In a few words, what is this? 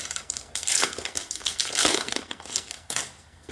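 booster pack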